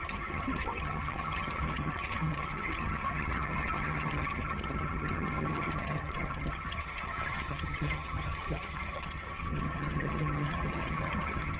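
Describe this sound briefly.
Underwater gurgling and bubbling of scuba divers' exhaled air streaming from their regulators, coming in irregular surges, over a steady high hum.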